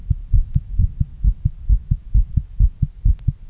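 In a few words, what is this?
heartbeat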